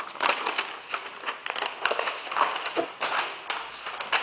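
Paper rustling and crackling in uneven bursts as a printed instruction manual is handled.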